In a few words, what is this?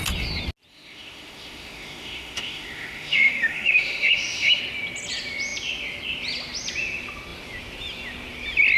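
bird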